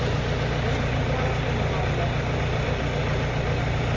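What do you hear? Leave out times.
A vehicle engine idling steadily, a continuous low rumble.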